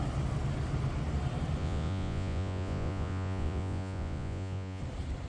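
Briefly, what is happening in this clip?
Road traffic on a city street: motor vehicles running and passing.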